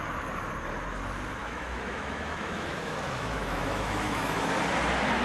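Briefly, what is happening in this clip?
Road traffic: cars driving past close by on a town street, with steady tyre and engine noise that swells and fades as each one passes, several times over.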